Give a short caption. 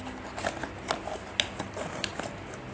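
Cardboard and paper packaging of a phone box being handled and unfolded by hand: scattered light clicks, taps and paper rustles.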